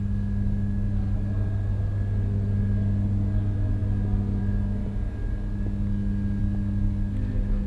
duisburg, am schürmannshof, zeche, kraftzentrale
in der kraftzentrale auf dem duisburger zechengelände, riesige, leere industriehalle, zwei arbeiter beschäftigen sich mit einem 70er jahre fahrzeug, das brummen der hmi lampen, schritte
soundmap nrw
social ambiences/ listen to the people - in & outdoor nearfield recordings